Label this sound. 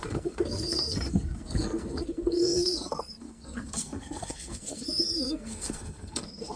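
pigeon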